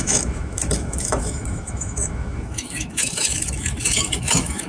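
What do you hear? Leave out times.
Rusty pressed-steel parts of a 1956 Tonka toy truck clicking, clinking and scraping against each other and the bench as they are handled and pried at with a flathead screwdriver. There are two long runs of quick metallic clicks and scratching.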